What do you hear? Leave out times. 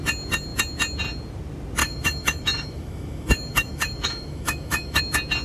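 Hand hammer striking a hot steel slot punch on an anvil in quick runs of light blows: sharp metallic clinks, each with a short ring, in about five bursts of four to eight strikes with short pauses between. This is dressing the punch's tapered end smooth.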